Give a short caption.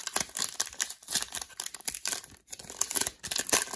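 Plastic wrapper of a trading-card cello pack crinkling and tearing as hands pull it open: a dense run of irregular crackles.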